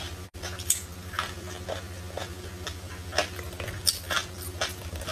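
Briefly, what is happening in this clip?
A person chewing food with many short, wet mouth clicks scattered throughout, over a steady low hum.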